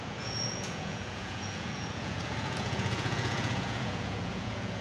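A motor engine running steadily, like nearby traffic, with a low hum that grows louder about three seconds in.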